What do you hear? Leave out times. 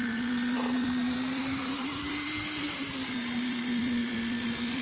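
Electric concrete needle vibrator's handheld motor running steadily.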